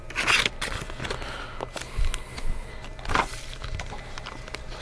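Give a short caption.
Clear plastic parts bags crinkling and rustling as they are handled and opened. It is a run of irregular crackles.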